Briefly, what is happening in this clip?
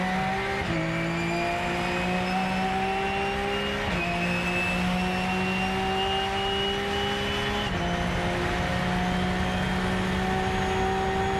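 Porsche 997 GT3 Cup's flat-six engine heard from inside the cockpit at full throttle.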